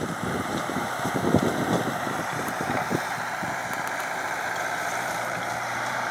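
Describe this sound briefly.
Mahindra 575 tractor's four-cylinder diesel engine running under steady load while its 6-foot rotavator churns the soil. It grows louder as the tractor comes close, with scattered knocks and rattles from the working rotavator.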